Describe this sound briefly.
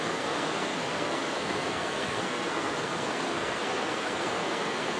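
Waterfall cascading down a rock face into a pool: a steady, even rush of falling water.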